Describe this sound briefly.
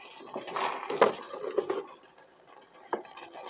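Wooden spoon stirring pasta in a thick white cream sauce with grated cheese in a metal pan: irregular wet squelching with scattered knocks and scrapes of the spoon against the pan.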